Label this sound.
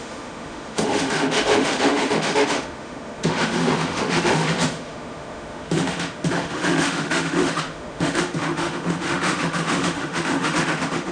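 rubbing on wall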